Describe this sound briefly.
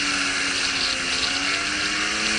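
A small watercraft's engine running steadily at speed, its pitch wavering slightly, over the rushing hiss of spray and wind.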